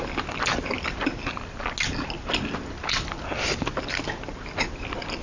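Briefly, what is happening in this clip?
Close-miked eating of fried chicken wings: biting into the crisp, sauced skin and chewing with the mouth close to the microphone, in many sharp, irregular bites.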